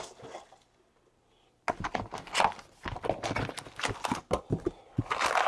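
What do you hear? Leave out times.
A 2018 Panini Donruss baseball card box being opened and its wrapped packs taken out and stacked.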